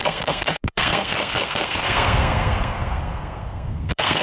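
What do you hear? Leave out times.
Semi-automatic pistols fired in fast strings of shots, several rapid runs cut together, with the report echoing and dying away between strings.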